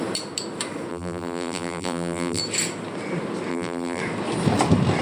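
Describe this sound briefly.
Large metal-turning lathe running with a steady mechanical hum.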